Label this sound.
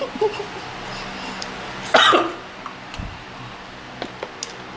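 cough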